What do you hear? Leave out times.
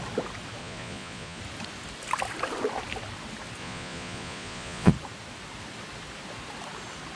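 Water sounds from a canoe on a shallow river.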